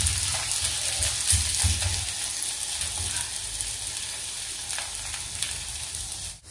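Ghee sizzling under an aloo chapathi on a hot iron dosa griddle. The sizzle cuts off abruptly about six and a half seconds in.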